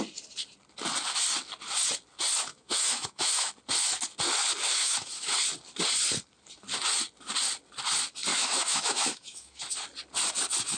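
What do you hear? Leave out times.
Wad of paper towel rubbed in short, quick strokes over a wooden saw handle, wiping on wood dye.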